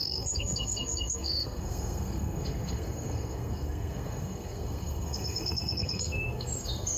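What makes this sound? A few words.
birds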